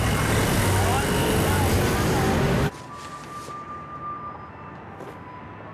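Loud street din of traffic, with a low engine hum and a few voices calling out. It cuts off abruptly about two and a half seconds in to quiet room tone with a faint steady high tone.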